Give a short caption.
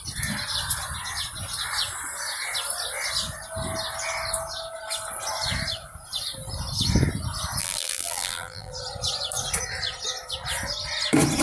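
Birds chirping steadily in the trees.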